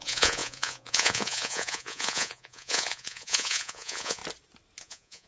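Foil wrapper of a Pokémon trading-card booster pack crinkling and tearing as it is opened by hand, a run of crackles that stops about four seconds in.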